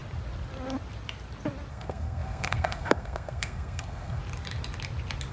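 Several cats crunching dry kibble: a scatter of sharp clicks and cracks, thickest from the middle onward and loudest about three seconds in, over a steady low hum.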